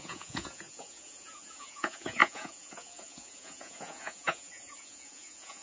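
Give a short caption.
Steady high-pitched insect drone, with scattered sharp clicks and knocks and a few short calls now and then.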